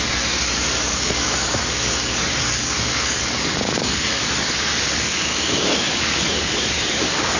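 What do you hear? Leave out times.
Airbrush spraying paint onto canvas.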